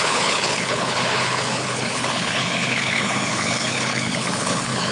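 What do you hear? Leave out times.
Radio-controlled buggy driven fast over loose gravel, its spinning tyres spraying grit.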